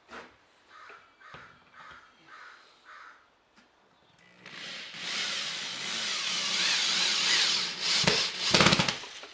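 Cordless drill driving a screw through a galvanized steel L-bracket into the wall, running steadily for about five seconds and loudest just before it stops.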